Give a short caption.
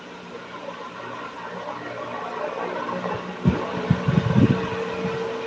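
A faint, steady mechanical hum.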